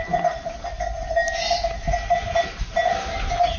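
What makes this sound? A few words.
sheep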